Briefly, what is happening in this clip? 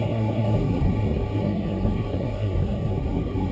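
Loud, steady wind and road rush on the microphone of a camera riding on a car that follows a downhill longboarder at speed.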